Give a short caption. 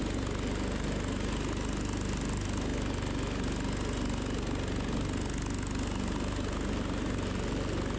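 John Deere 112 garden tractor's single-cylinder engine running steadily under load while mowing grass.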